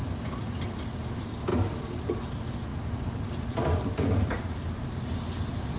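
Cooking on the stove: a steady sizzling hiss from the pot, with several knocks and clinks of a utensil against the cookware, the loudest about two-thirds of the way through.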